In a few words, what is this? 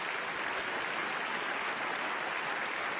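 audience applause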